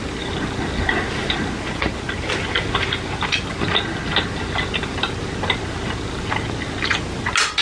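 Close-miked mouth sounds of someone chewing steak: a steady run of small wet clicks and smacks, several a second, with a louder burst of clicks near the end as a piece of steak is pulled off a wooden skewer and bitten.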